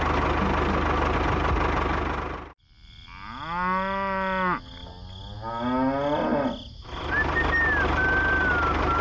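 A cow mooing twice in a long, bending call, starting about three seconds in, between stretches of steady tractor engine noise. Near the end, faint high chirps sound over the engine noise.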